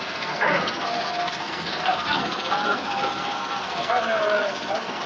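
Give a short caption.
Steady running noise of a sand recovery separator's dewatering screen, shaken by two vibration motors while sandy slurry pours through it, with voices talking in the background.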